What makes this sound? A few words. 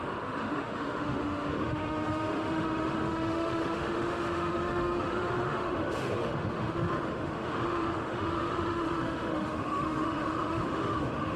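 electric dirt bike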